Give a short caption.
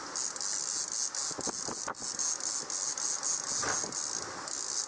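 Strong wind buffeting the microphone and sea water rushing past a sailboat's hull at speed, over a steady loud hiss that swells and fades, with many short rattling clicks.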